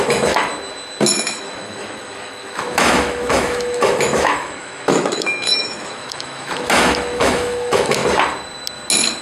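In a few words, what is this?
wire bending machine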